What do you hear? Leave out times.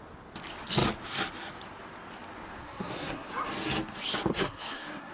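Irregular knocks, taps and scraping of wooden things being handled.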